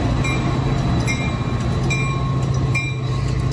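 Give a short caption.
Metra EMD F40-series diesel locomotive running under power as it and its train of bilevel passenger cars move past.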